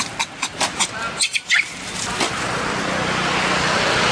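A quick run of short, sharp animal calls, several a second, with a couple of higher rising squeals about one and a half seconds in; after about two and a half seconds the calls stop and a steady rushing noise builds and holds.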